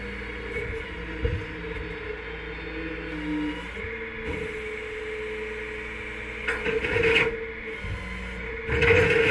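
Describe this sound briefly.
A flatbed tow truck runs with a steady mechanical hum.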